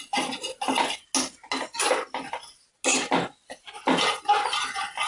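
Metal wire whisk beating cornflour and water in a plastic bowl, a quick uneven run of soft clicks and swishes as the wires hit the bowl, with a short pause about two and a half seconds in. The slurry is being whisked until no lumps remain.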